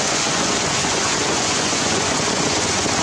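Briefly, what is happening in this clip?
Heavy rain falling steadily on forest leaves, a dense unbroken hiss.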